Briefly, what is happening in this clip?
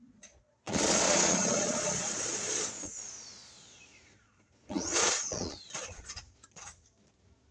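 Cordless drill running in four bursts, its motor whine falling away each time the trigger is let go. A few sharp clicks come before the first run.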